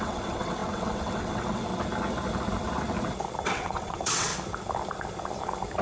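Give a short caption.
Curry bubbling steadily at a simmer in a covered pan.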